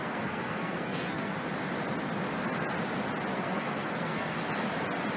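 Freight cars of a long train rolling steadily over an elevated steel girder bridge: a continuous rumble of wheels on rail with a faint steady high tone above it.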